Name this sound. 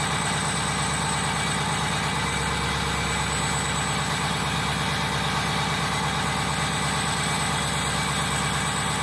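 diesel engine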